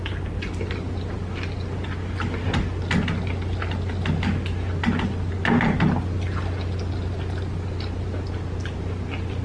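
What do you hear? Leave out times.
Close-up eating sounds: chewing and biting into crispy fried chicken wings, with wet crackles and smacks as the breading is pulled apart and chewed. There are a few louder bites.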